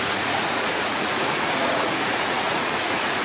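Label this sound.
stream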